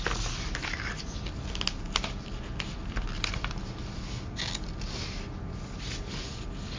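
Fingers handling small stickers and pressing them onto a silicone iPad case: scattered light taps and clicks with short papery rustles.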